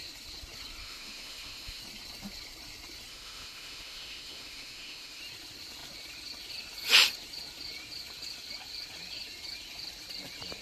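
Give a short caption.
Insects chirring steadily in an even, pulsing rhythm.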